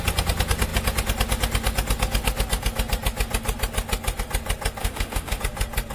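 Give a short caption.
Tractor engine sound.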